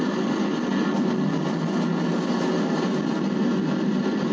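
Steady, loud rumbling roar of a spacecraft's engines in a film soundtrack, unbroken and without change in pitch.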